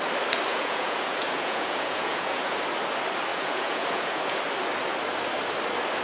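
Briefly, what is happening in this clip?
Steady hiss of rain falling on the station platforms and tracks, with a few faint ticks of drops.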